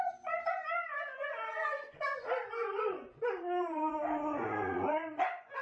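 Siberian huskies 'singing': long, wavering howls that glide up and down in pitch, with a second dog's voice overlapping, stopping about five and a half seconds in.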